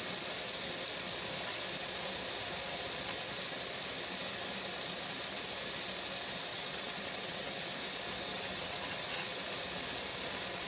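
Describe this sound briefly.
Lego V4 vacuum engine running on suction from a household vacuum cleaner: a steady rush of air under a high, unchanging whine.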